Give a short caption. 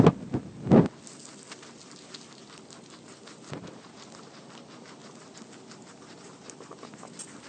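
Two guinea pigs chewing red cabbage leaves: a steady run of small, quick, crisp crunches.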